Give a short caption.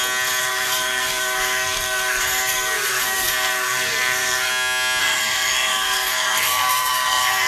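Remington Wetech PF7580 foil shaver running with a steady buzz as it is drawn over stubble on the jaw and neck, with scattered faint crackles.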